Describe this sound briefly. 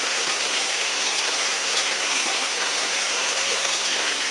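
A small, shallow stream of water running steadily over the ground, a constant rush of flowing water with no breaks.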